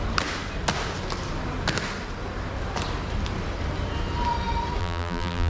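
Steady outdoor background noise with a low hum, broken by several sharp knocks at uneven intervals and a short high tone about four and a half seconds in.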